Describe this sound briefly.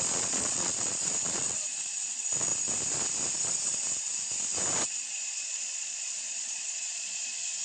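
Sawmill band saw running with a steady high whine, its blade cutting into a log several times.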